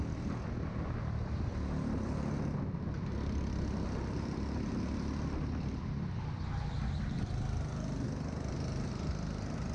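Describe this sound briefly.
Go-kart engine running continuously at speed, heard from the driver's seat as a loud, steady drone.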